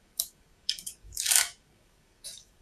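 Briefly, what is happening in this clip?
Small plastic handling noises: crinkling and crackling as the adhesive backing film on a replacement iPhone battery is peeled with tweezers.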